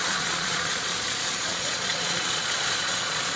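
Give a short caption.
Nissan Patrol 4x4's engine running at low, steady revs as the SUV crawls slowly forward, with small changes in pitch.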